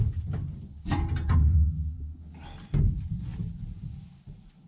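Steel auger flighting knocking and clunking against the steel grain tank of a John Deere S670 combine as the section is handled and lowered in, in several separate knocks, the loudest about one and a half seconds in and about three seconds in.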